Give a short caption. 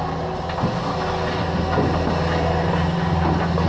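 Diesel engines of a Cat 305.5E2 mini excavator and a Cat 289D compact track loader running steadily.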